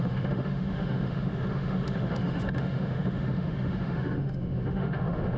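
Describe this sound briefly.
A motor vehicle's engine running loudly and steadily, its pitch holding level without clear revving.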